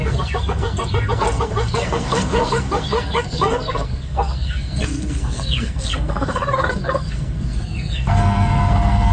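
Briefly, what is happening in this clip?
Chickens clucking.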